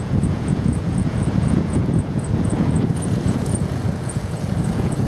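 Wind buffeting the microphone of a camera on a moving bicycle, a loud steady rumbling rush, with a faint high tick repeating about four times a second.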